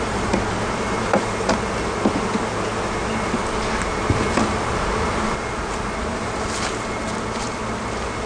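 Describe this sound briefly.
Honeybees buzzing steadily around an open hive.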